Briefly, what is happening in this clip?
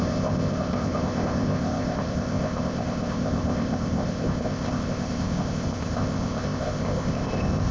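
Hyundai Robex crawler excavator's diesel engine running steadily as the machine travels on its tracks.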